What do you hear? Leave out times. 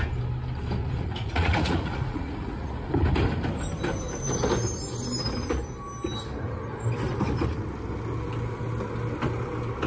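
Natural-gas Peterbilt 520 side-loader garbage truck running while its automated arm grabs, lifts and dumps recycling carts, with repeated clunks and bangs of carts and their load in the hopper over the steady engine.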